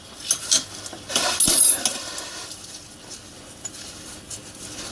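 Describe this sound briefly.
A small 8BA threading die in a hand-turned die holder cutting a thread on a tiny screw.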